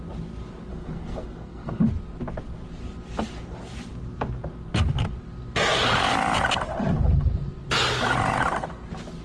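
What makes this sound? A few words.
paint brush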